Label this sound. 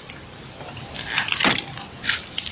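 rooster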